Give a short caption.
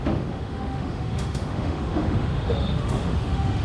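Train of fuel tank wagons rolling past while reversing, the wheels knocking irregularly over the rail joints with a few short, high wheel squeals. The diesel locomotive's engine hum rises in the later part as it passes.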